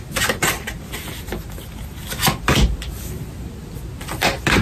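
Tarot cards being handled: a few soft snaps and taps as cards are drawn from the deck and laid on the tabletop, the loudest nearly three seconds in and near the end.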